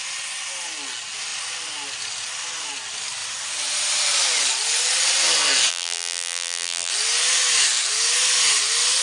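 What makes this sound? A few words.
angle grinder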